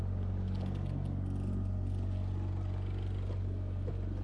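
Boat engine running steadily while trolling, an even low drone that holds the same pitch throughout.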